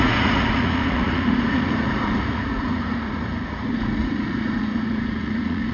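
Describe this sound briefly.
Quad (ATV) engine running while riding along a snowy track.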